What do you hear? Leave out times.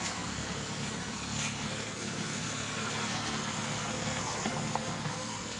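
Motorcycle engine running steadily at cruising speed under wind and road noise.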